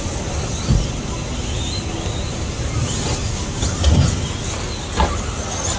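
Electric RC stadium trucks racing: the thin whine of their electric motors rising and falling, with a few thumps as trucks land off jumps and hit the track, the sharpest knock about four and a half seconds in.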